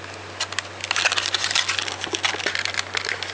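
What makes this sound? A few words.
plastic packaging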